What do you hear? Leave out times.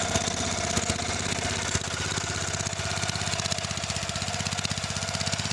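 Mini rotary tiller powered by a Robin EY20 single-cylinder four-stroke engine, running steadily under load as its tines churn dry soil.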